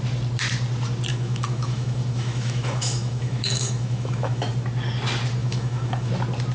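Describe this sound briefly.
Drinking from a plastic water bottle.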